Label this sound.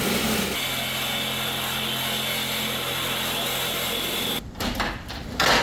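power tool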